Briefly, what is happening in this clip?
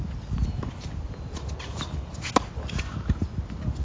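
Tennis rally.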